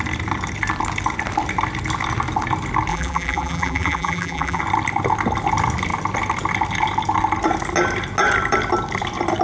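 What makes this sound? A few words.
water pouring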